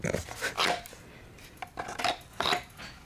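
A handful of sharp plastic clicks and knocks as a Glock 17 with an X300 weapon light is pushed into a knockoff Safariland 6354DO-style polymer holster. The holster's optic hood bumps against the pistol's red-dot sight, closer than it should be.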